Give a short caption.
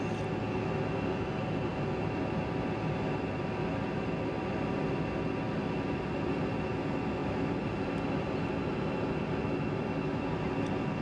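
Cabin noise of a Bombardier CRJ regional jet's rear-mounted turbofans at takeoff thrust during liftoff and the initial climb: a loud, steady rush with several whining tones.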